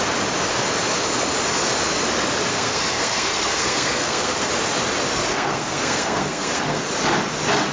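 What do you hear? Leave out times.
Steam locomotive No. 40 hissing loudly and steadily with escaping steam.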